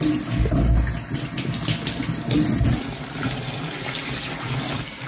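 Kitchen tap running onto peeled potatoes being rubbed clean by hand in a stainless steel sink, with two dull knocks about a half and two and a half seconds in. The running water cuts off suddenly near the end.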